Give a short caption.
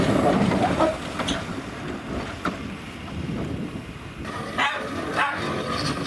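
Narrow-gauge steam locomotive No. 762 Lyn, a replica of the Lynton & Barnstaple's Baldwin 2-4-2 tank engine, hissing steam and working as it passes close by and pulls away.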